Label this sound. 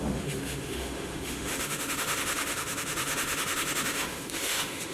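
cloth rubbing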